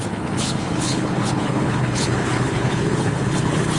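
Green papaya being shredded with a handheld serrated shredder: a short scrape with each stroke, about two a second, over the steady low hum of a vehicle engine running.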